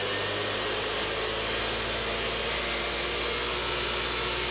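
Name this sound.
scooter engine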